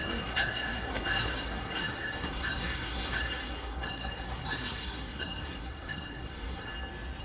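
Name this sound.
locomotive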